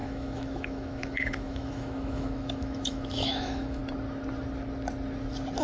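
Wet mouth clicks and smacks from a child licking and sucking a push pop candy, a handful of sharp clicks scattered through, the loudest about a second in, over a faint steady hum. A brief voice sound near the end.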